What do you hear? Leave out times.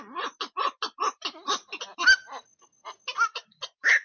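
Black-crowned night heron calls.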